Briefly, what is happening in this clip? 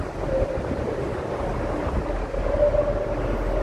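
Wind buffeting the microphone on an open high-rise rooftop: a gusty low rumble with a faint wavering tone running through it.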